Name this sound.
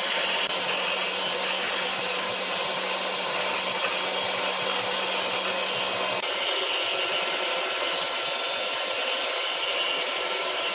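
bandsaw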